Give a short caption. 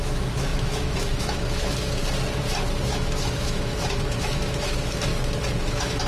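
Rice frying in a hot stainless steel wok, sizzling steadily while it is stirred and turned with a wooden spatula, with frequent short scrapes and taps of the spatula against the pan.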